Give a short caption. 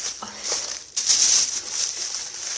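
Air being sucked out of a plastic bag of vegetables to close it airtight.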